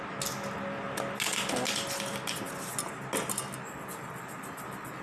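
Small clicks and light clatter of a spice bottle being handled and its cap opened over a bowl of chicken, as a seasoning is added to a marinade: a scatter of sharp ticks, with the loudest click about three seconds in.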